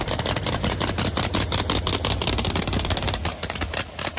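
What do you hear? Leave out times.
Drag-radial race car engine sound: two loud surges of an engine accelerating.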